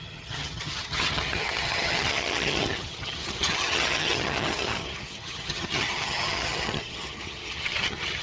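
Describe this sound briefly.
Nylon and canvas rustling and swishing in repeated bursts as an inflatable sleeping mat and a canvas bedroll are unfolded, pressed flat and laid out, over a steady low rumble.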